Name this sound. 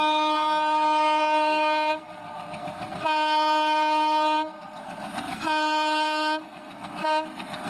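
diesel locomotive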